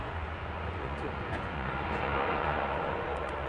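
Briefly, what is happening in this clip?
Jet engines of an Airbus A320-family airliner running at high power as it rolls along the runway: a steady rushing noise over a deep rumble.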